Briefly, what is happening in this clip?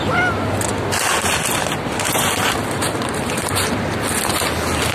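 Stray cats eating from foil trays on paving stones, with rustling and sharp clicks as a hand handles a foil tray and sets it down.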